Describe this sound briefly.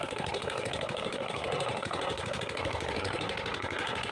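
A wooden motorboat's engine running steadily with a rapid, even knocking beat.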